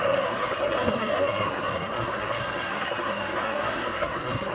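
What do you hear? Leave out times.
Sur-Ron electric dirt bike riding along a paved path: the electric motor and drive give a steady whine that sags and rises a little with speed, over tyre and wind noise, with a few light knocks from bumps.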